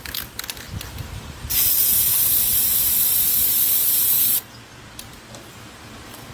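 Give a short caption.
Aerosol spray paint can spraying into the corner of a cardboard flat: a few short bursts.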